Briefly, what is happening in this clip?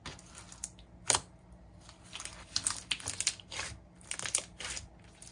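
Large glossy homemade clear slime with glitter being poked, pressed and folded by hand.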